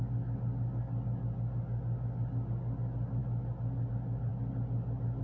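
Steady low machine hum with no change in pitch or level, and no other distinct sound over it.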